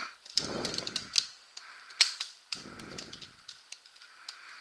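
Metal poles of an Alite Monarch camping chair frame clicking and clinking as they are handled and unfolded, a quick irregular run of sharp clicks with the sharpest about two seconds in, and a couple of short spells of duller handling noise between.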